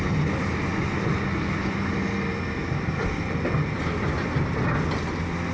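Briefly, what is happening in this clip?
Large Volvo EC700C demolition excavators running with a steady low diesel drone as they work their grabs.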